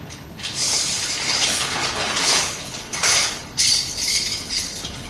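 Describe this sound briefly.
Plastic wrapper holding bed-assembly hardware being unfolded and handled, crinkling in a run of rustles, with small metal screws and fittings clinking inside it.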